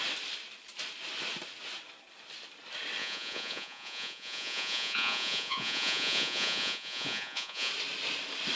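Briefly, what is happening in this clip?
Fiberglass insulation batts being pulled down from between ceiling joists: continuous rustling and crackling.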